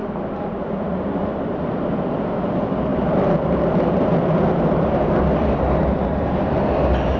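MX3000 metro train approaching down the tunnel and running into the station, a steady rumble of wheels on rails that grows louder as it nears.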